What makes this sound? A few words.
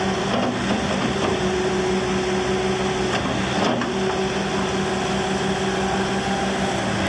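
skid steer loader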